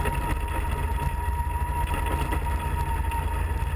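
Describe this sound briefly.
Off-road kart's engine running steadily while driving along a wet gravel road: a loud, even drone heavy in the low end, with a thin steady whine on top.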